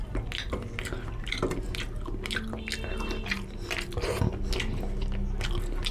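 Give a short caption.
Close-up wet chewing and lip smacking of rohu fish curry and rice, with many short sharp clicks and smacks, and the soft squish of fingers picking at a fish head in oily curry on a steel plate.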